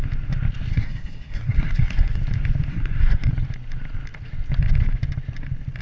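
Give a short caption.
Mountain bike ride down a dirt woodland trail: tyres rolling over dirt and roots, with constant clatter and rattle from the bike over bumps and a heavy rumble of wind on the microphone.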